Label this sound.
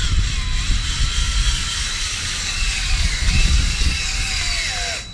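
drill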